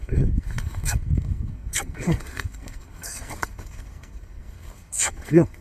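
A man's voice calling short words to urge a horse and foal to move on, with several sharp clicks between the calls.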